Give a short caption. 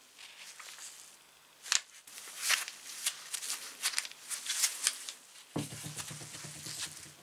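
An old, rusty two-speed hand drill being handled with gloved hands: irregular metallic clicks, rattles and scrapes of its crank, gears and chuck.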